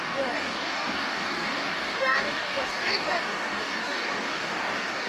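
Steady rush of water from small waterfalls spilling into a rock pool.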